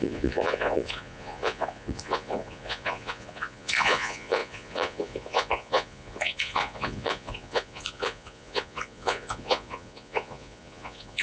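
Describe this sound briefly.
Close-miked biting and chewing of crunchy kimchi: a steady, irregular run of sharp, crisp crunches.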